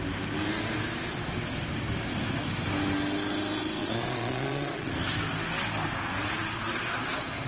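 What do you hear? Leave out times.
Car engines revving up and down again and again as cars accelerate, brake and turn hard around the cones of a motorkhana test.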